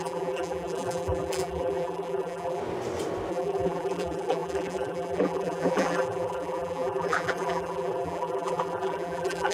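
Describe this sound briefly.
A steady mechanical hum with several fixed tones, likely a kitchen appliance or fan, runs throughout. Scattered knocks and clicks of kitchen handling sound over it.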